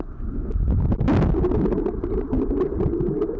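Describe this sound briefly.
Muffled underwater sound from a camera held below the sea surface while swimming: a loud, low churning of moving water with scattered sharp clicks and knocks, swelling and easing in stretches.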